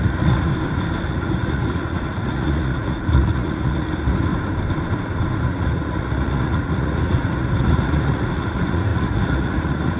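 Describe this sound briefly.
Harley-Davidson FXLRS motorcycle under way, engine running under steady wind and road noise.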